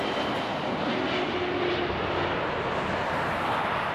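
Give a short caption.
Boeing 777 freighter's twin GE90 turbofans on final approach with gear down, passing low overhead.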